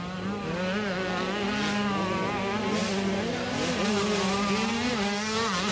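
Several dirt bike engines revving up and down, their pitch rising and falling unevenly as the bikes labour up a muddy hill climb.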